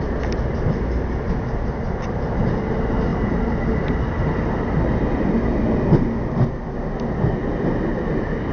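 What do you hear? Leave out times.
Amtrak passenger train departing behind AEM-7 electric locomotives, rolling past close by with a steady heavy rumble and sharp wheel clicks here and there.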